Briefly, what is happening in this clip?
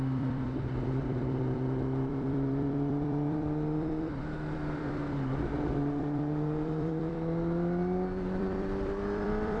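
Kawasaki Ninja ZX-10R's inline-four engine under way, its note climbing and dropping back several times as the bike accelerates and shifts up.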